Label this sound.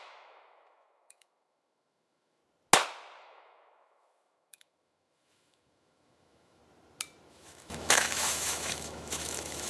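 revolver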